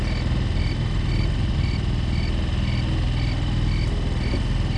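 Boat's outboard motor running steadily at low trolling speed, with a faint high pip repeating about twice a second.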